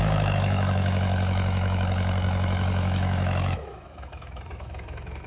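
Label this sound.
truck engine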